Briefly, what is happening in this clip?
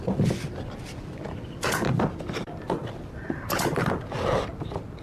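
Wooden slats knocking and clattering as they are picked up, stood on end and set against a round wooden base on a wooden workbench: irregular taps and knocks, a few of them sharper.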